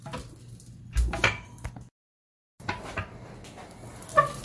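Metal clinks and scrapes of a grill tool working the cooking grate of a Big Green Egg ceramic kamado grill, with a heavier dull thump about a second in. The sound cuts out briefly halfway through.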